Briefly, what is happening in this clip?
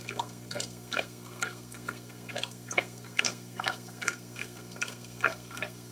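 Air bubbler in an aquarium side breeder box gurgling.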